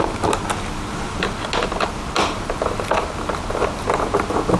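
Light clicks and ticks of a T40 Torx screwdriver turning out small bolts by hand, with one sharper click a little before the midpoint.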